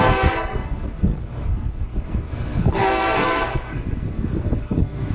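Locomotive air horn sounding two short blasts about three seconds apart, each a chord of several steady tones, over a low rumbling noise.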